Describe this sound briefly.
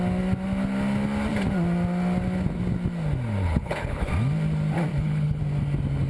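Legend car's Yamaha air-cooled inline-four motorcycle engine driven hard around a track, heard from inside the cabin: the engine note climbs and falls in long sweeps as the car accelerates and slows, with three brief sudden drops in pitch.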